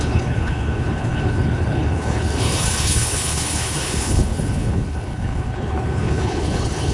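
Refrigerant recovery machine running steadily, pulling a vacuum on the recovery cylinder, a low motor drone with a faint whine. About two and a half seconds in, a rush of hiss lasts about two seconds.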